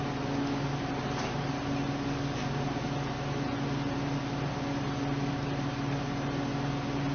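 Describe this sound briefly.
Steady low mechanical hum of a running motor, such as a fan.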